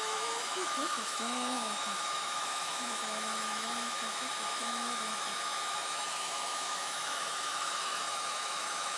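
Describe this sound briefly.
Handheld hair dryer running steadily on its low setting: an even rush of air with a thin, steady motor whine.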